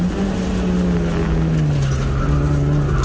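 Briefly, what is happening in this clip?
Turbocharged Mitsubishi Lancer's 4G15 MIVEC four-cylinder engine driven hard, revving up and falling back over and over as the car accelerates and brakes, with tyres squealing at times.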